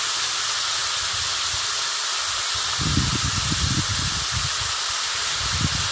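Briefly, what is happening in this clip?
Pangasius fish steaks and pork frying in a steel wok, a steady sizzling hiss.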